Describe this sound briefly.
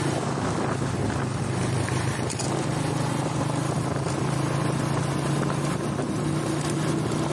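Old Honda motorcycle engine running steadily while riding along a city street.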